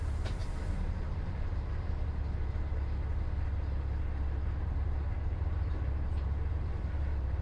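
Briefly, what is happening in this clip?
Class 650 (Stadler Regio-Shuttle RS1) diesel railcar heard from its cab while running along the line: a steady low engine and rail rumble.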